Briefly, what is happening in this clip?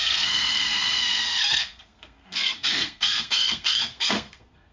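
Cordless drill driving 3-inch screws into a window frame.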